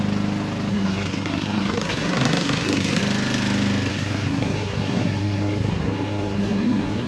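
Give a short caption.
A small engine running steadily throughout, with rustling and swishing of tent fabric as it is rolled up and pressed down.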